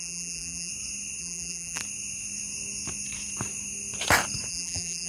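Night insect chorus: a steady high-pitched shrilling. A few faint clicks, then one sharp knock about four seconds in.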